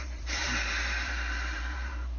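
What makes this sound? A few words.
breathing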